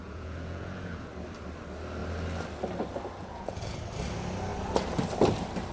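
Small motorcycle engine running at low revs while riding a deep, wet rut on a dirt track. From about halfway in, knocks and rattles come from the bike jolting over the rough ground, the sharpest one near the end.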